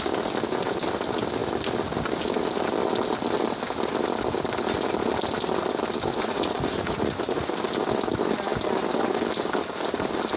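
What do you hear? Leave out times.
Steady rain from a thunderstorm falling, with many small sharp ticks of drops landing close by.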